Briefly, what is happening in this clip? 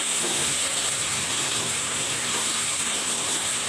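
Chopped onions and tomatoes sizzling in hot oil in a nonstick kadai as they are sautéed and stirred with a wooden spatula.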